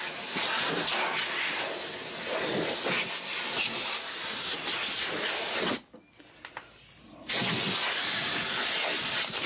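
Compressed-air blowgun blasting dirt and dust out of a tractor, in two long blasts with a break of about a second and a half between them.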